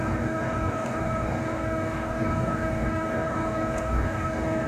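Cummins ISX diesel engine idling steadily during a parked diesel particulate filter regeneration, a low even idle pulse with a steady whine over it.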